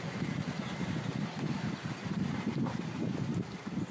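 Wind buffeting a handheld microphone in irregular gusts, over a low rumble of slow, queued car traffic.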